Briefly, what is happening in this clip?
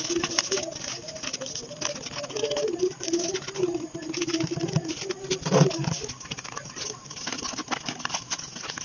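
White paper being folded and creased by hand: faint rustling, crinkling and small scratchy clicks of paper.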